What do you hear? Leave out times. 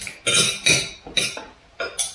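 Knife and fork clinking and scraping on a dinner plate while cutting up sausage and potatoes.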